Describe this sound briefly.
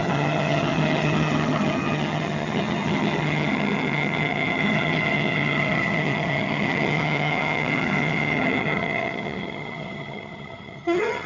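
Electric multiple-unit suburban local train passing at speed: a growing rumble.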